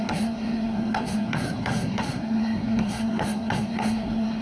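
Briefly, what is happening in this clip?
Lime peel being grated on a Microplane rasp zester.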